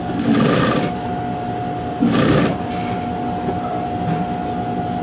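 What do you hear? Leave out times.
Electric sewing machine running steadily, stitching strips of thick knit fabric.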